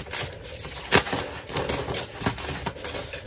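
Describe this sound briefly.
Dyed gym chalk blocks crushed and crumbled in the hands: dry, irregular crunching and crackling as the chalk breaks into chunks and powder.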